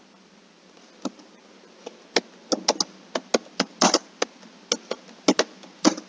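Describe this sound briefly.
Typing on a computer keyboard.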